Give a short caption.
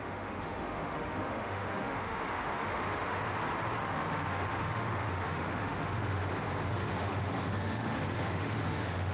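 Diesel locomotive engine running with a low hum as the locomotive approaches slowly, hauling unpowered cars.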